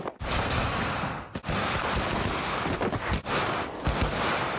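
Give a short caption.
Film shootout audio: rapid rifle fire, shots coming thick and fast in long runs with a few brief breaks between bursts.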